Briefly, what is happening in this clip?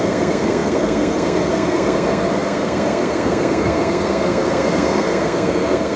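Kirby Sentria II upright vacuum cleaner running steadily as it is pushed over carpet, picking up clumps of cat hair.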